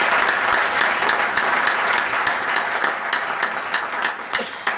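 Audience applause that settles into rhythmic clapping in unison, about three claps a second, fading near the end.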